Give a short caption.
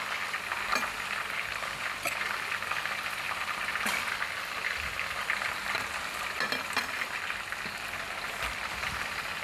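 Hot oil sizzling steadily as battered food fries. A few sharp knife knocks come through it.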